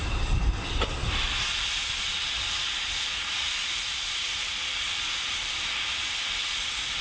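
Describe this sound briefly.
LNER B1 4-6-0 steam locomotive 61306 'Mayflower' and its train moving slowly past: a low rumble from the wheels on the rails with a steady high squeal.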